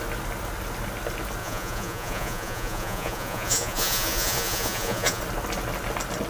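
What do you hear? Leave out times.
Broth with meat and onion simmering in a shallow pan as beaten egg is poured in, with a steady low bubbling.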